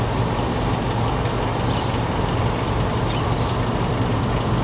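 Steady, unbroken machine noise: a low hum under an even hiss, with no change in level.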